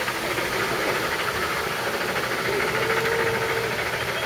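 LMS 8F 2-8-0 steam locomotive working a train, its exhaust beats coming under the steady hiss of torrential rain.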